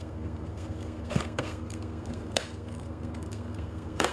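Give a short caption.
A kraft cardboard box being handled and opened: scattered scrapes and rustles of cardboard.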